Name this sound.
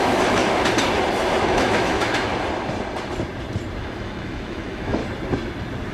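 train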